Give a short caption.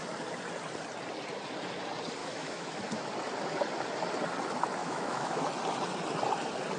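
Mountain stream rushing over boulders.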